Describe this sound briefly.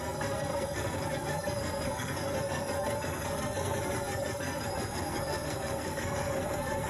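Indesit front-loading washing machine spinning its drum at speed, running noisily with a steady hum and a fine rattling vibration.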